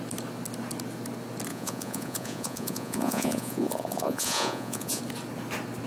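Irregular clicking of laptop keys being typed. A little past halfway come two short faint voice-like sounds.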